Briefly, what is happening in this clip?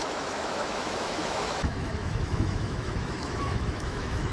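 Heavy torrential rain pouring down in a steady, even hiss.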